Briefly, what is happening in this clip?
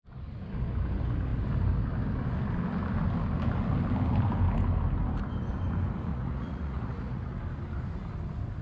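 City street ambience: traffic noise from passing cars.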